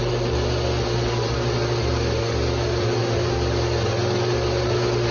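NutriBullet 600 Series blender running steadily, blending rolled oats and cold water into oat milk.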